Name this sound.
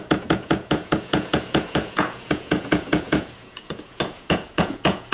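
hammer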